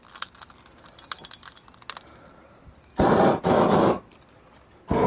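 Propane weed-burner torch being lit: a few light clicks, then three short, loud rushes of burning gas as the flame is fired in bursts, the last near the end.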